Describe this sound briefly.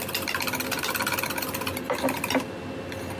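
Wire whisk beating fast against a stainless steel bowl, emulsifying oil and egg into mayonnaise.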